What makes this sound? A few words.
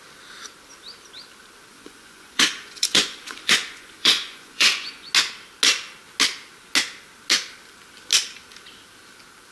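axe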